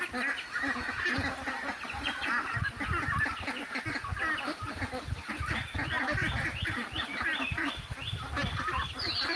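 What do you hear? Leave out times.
Flock of domestic ducks quacking, many calls overlapping without a break.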